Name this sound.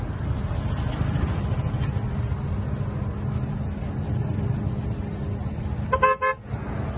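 car horn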